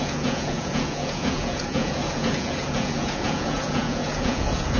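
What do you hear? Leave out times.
Automatic knife-and-fork feeder packing machine running: a steady machine hum with a regular mechanical clacking from its feeding and wrapping motion.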